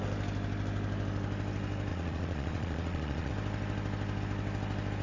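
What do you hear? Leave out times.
Victa Commodore 160cc two-stroke lawnmower engine running steadily while cutting thick grass.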